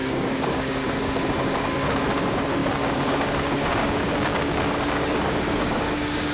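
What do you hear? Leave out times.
Outboard motor running a small open boat across a lake at steady cruising speed, its hum rising slowly in pitch.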